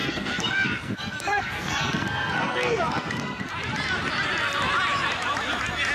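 Several voices shouting over one another during play: players and onlookers at a seven-a-side football match calling out as the ball is carried forward.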